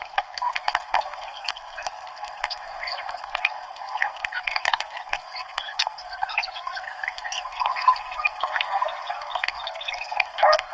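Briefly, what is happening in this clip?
Metal tweezers picking up square resin diamond-painting drills and pressing them onto the sticky canvas.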